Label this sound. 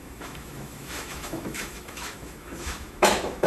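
clapperboard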